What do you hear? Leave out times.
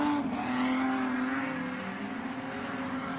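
A pack of speedway standard saloon race cars racing, several engines running at once, their pitch falling and rising again as the drivers lift off and accelerate.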